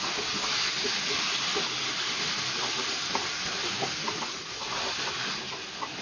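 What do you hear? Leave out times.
Chicken and vegetables sizzling steadily in a hot pan, with scattered clicks of stirring.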